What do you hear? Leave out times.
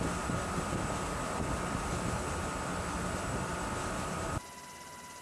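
Steady rushing wind and engine noise recorded on the water, with a faint high whine and irregular low thumps of wind on the microphone.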